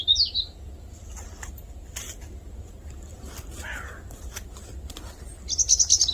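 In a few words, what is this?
songbird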